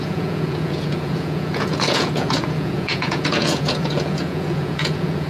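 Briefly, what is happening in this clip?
A few light clicks and taps as craft pieces are handled and set down on a hard work surface.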